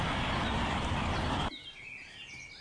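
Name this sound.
birds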